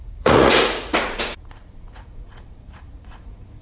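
A loud clatter of metal parts about half a second in, then two sharp metal clinks that ring briefly, as steel rod ends are handled and set down.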